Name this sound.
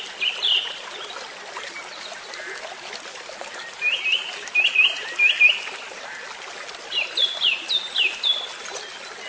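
songbird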